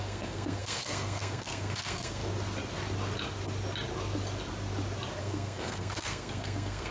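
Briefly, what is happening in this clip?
A few faint clicks and scrapes of a metal fork against a cooking pot as a boiled potato is speared out, over a low steady hum.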